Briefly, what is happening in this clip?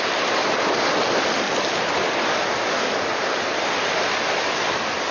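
Ocean waves surging and breaking, with wind on the microphone; the wash rises and falls in swells.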